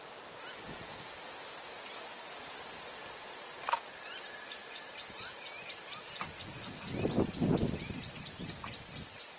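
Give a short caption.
Steady, high-pitched drone of an insect chorus, even and unbroken.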